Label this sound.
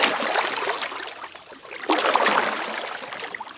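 water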